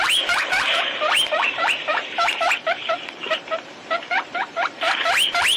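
A quick series of short, high squeaks that sweep upward in pitch, about three or four a second, from a small animal.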